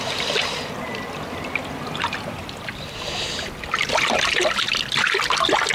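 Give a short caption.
Water splashing and dripping in a shallow plastic bowl as a koi is held and turned over by hand.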